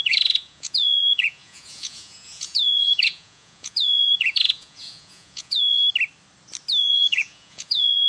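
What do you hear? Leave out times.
Red-headed prenjak (ashy tailorbird) calling over and over.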